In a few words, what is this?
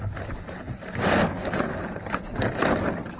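sail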